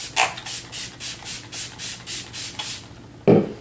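Fine-mist pump spray bottle of Smashbox Primer Water sprayed in quick repeated pumps, about four short hisses a second for about three seconds. A single louder thump comes about three and a half seconds in.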